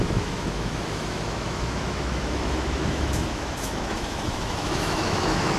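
City road traffic passing an intersection: a steady rush of engine and tyre noise with a low rumble, a bus among the vehicles.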